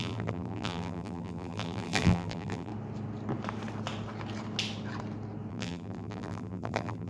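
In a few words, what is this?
plastic wrap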